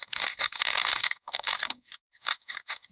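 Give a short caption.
Baseball trading cards being slid and flipped by hand through a pack.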